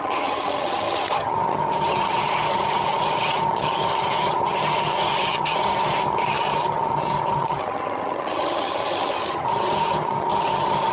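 Airbrush spraying acrylic paint onto a fishing lure: a hiss broken by brief pauses about once a second, over a steady hum.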